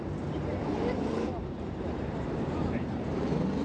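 Several WISSOTA Street Stock race car engines running at low speed on a dirt oval, their pitch rising and falling as the field rolls in single file for a restart, with faint voices in the background.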